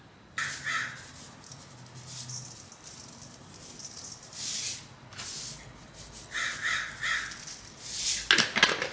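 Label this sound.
seed shaker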